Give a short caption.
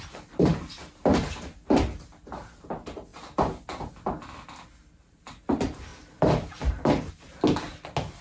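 High-heeled shoes stepping on a wooden floor.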